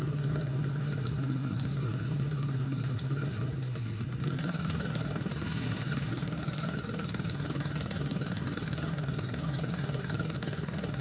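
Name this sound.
motorcycle engine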